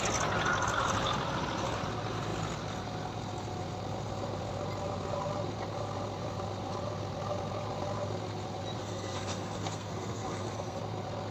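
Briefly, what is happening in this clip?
JCB 3DX backhoe loader's diesel engine running steadily while it works its backhoe arm.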